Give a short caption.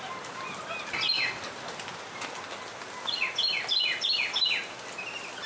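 Animal chirping calls.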